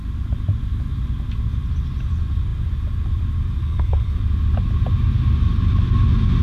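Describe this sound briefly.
CSX diesel freight locomotives hauling a double-stack container train approach and pass.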